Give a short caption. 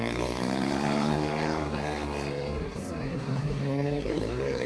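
Motorcycle engines revving and easing off as the bikes ride past, their pitch rising and falling again and again.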